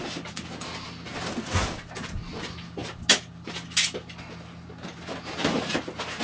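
A large cardboard box being handled and opened: scattered light scrapes and rustles with a few sharp knocks, the sharpest about three and four seconds in, over a faint steady low hum.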